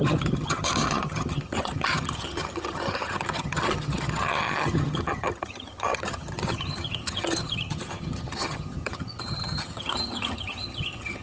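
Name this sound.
cardboard box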